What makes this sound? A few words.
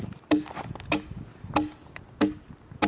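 axe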